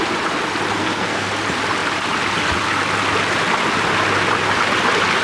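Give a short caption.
Mountain stream running.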